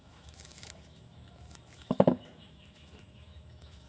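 Soft rustling and snapping of tender Siamese cassia (khi lek) shoots being picked off their stems by hand, with one short, louder thump about two seconds in.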